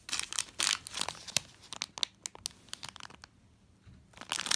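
Clear plastic bag holding a plastic model-kit parts runner crinkling as it is handled, in crackly bursts, with a quiet spell about three seconds in before crinkling starts again near the end.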